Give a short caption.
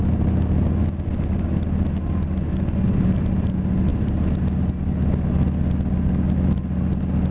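Harley-Davidson touring motorcycle's V-twin engine running steadily while the bike cruises along a road, with wind noise.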